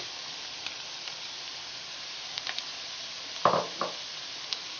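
Onions and julienned carrots frying in hot vegetable oil in a deep frying pan: a steady sizzling hiss, with a few light clicks and one louder knock a little under four seconds in.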